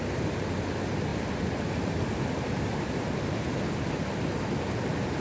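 Steady rushing of a small mountain river's water.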